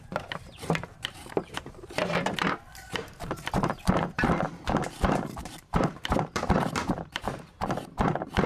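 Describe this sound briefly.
Stone pestle pounding in a stone mortar, a steady run of repeated knocks as sliced lemongrass, garlic, shallots and turmeric are crushed into a spice paste.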